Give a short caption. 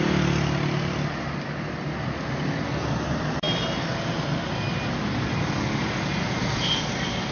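Road traffic on a city street: steady engine and tyre noise.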